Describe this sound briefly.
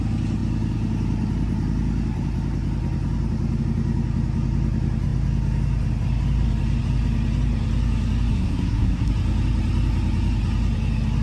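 2011 Yamaha R1's crossplane inline-four engine idling steadily while it warms up.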